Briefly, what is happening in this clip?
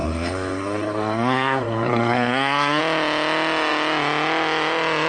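Off-road 4x4's engine revving hard under load as it climbs a sandy slope.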